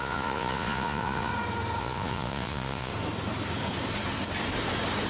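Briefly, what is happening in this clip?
A Norfolk Southern manifest freight train passing.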